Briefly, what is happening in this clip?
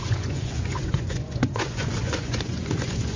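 Wet sand-cement chunks being squeezed and crumbled by hand into a basin of water, giving gritty crunching, crackling and splashing.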